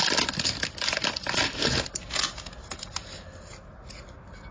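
A trading-card pack's wrapper being torn open and crinkled: a run of rustling and ripping that dies away after about two and a half seconds into faint handling.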